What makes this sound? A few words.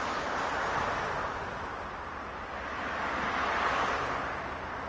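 diesel locomotive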